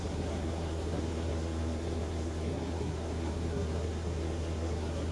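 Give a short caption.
Private plane's engine droning steadily in level flight, heard from inside the cabin: a constant low hum with a steady higher tone over rushing noise.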